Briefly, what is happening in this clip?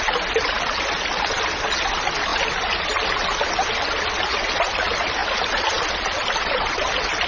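A steady rush of flowing, trickling water, even in level with no breaks or changes.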